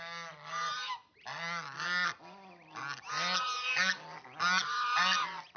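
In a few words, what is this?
goose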